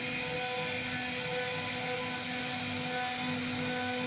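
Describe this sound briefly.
CNC wood-carving router's spindle running steadily as its bit cuts a relief pattern into a wooden door panel: an even, unchanging whine over a constant noise of cutting.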